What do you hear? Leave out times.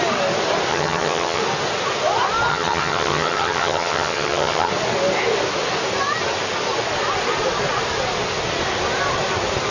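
Steady rush of water pouring down artificial rock waterfalls and water slides, with scattered distant voices calling and chattering over it.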